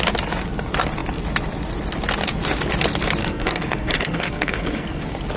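Plastic cat-food bag crinkling in a run of irregular sharp crackles as it is handled and dry kibble is shaken out of it.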